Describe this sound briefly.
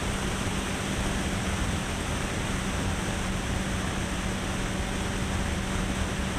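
Irvine 53 two-stroke glow engine of a Hangar 9 Pulse XT 40 model aeroplane running steadily in flight, heard through heavy wind noise on a wing-mounted camera.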